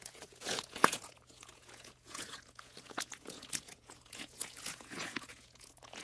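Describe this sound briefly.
Slime being stretched and pulled apart, making irregular sticky crackles and small pops. A few pops stand out louder than the rest.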